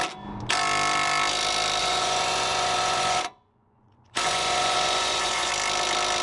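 Impact wrench working the lower shock mounting bolt: a short blip, then two steady runs of about three seconds each with a brief stop between. The bolt is not coming free easily.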